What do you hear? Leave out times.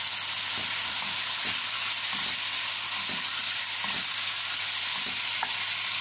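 Marinated chicken pieces frying in hot oil with onion, garlic and ginger: a steady, loud sizzle. A spatula stirs through the pot.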